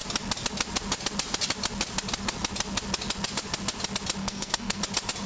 Buckingham 5 Train @ Charlottesville Station - Buckingham 5 Train @ BB Charlottesville Station